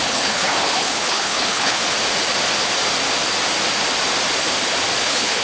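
Steady rush of flowing water from a jungle waterfall, an even, unbroken noise with nothing else standing out.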